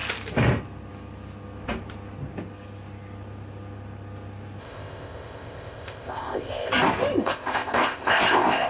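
A cluttered kitchen cupboard being rummaged through, its contents clattering and jangling over the last three or so seconds. Near the start there are a couple of sharp knocks, and a faint steady hum runs underneath.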